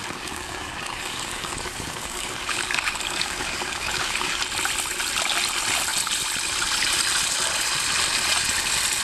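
Coconut water poured from an opened coconut into a hot steel wok around a whole chicken, splashing and starting to sizzle. It gets louder and hissier about halfway through.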